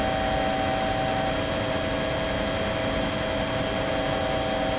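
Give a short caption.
Steady drone of an aircraft's engines heard from on board, several steady tones held over an even rushing noise.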